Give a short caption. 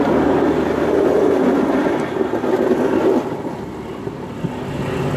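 Motorodillo, a small motorized rail trolley, running along the track.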